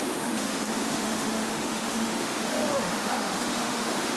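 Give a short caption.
Steady rain falling, a continuous even patter on wet paving and ground, with faint voices in the background.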